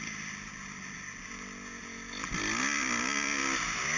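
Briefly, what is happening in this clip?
Motocross bike engine heard from on board while riding a dirt track, revving up and easing off again and again: the pitch climbs with the throttle open and drops as it closes, several times over.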